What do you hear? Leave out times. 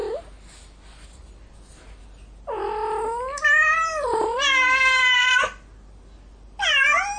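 A domestic cat meowing over and over.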